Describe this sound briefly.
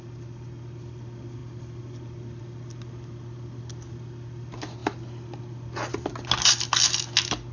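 Small metallic clicks and clinks of brass lock pins, a Schlage Everest cylinder plug and its keys being handled while the plug is pinned up to the key, coming in a few scattered clusters.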